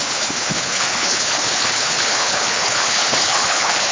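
Running water rushing steadily, with one soft knock about half a second in.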